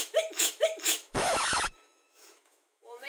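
A young woman's voice in five short, breathy exclamations, then a half-second burst of hissing noise that starts and cuts off sharply.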